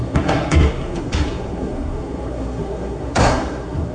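Latch handle on an electric smoker's door being worked: a few light clicks in the first second and a half, then one louder sharp clack about three and a half seconds in as the latch snaps.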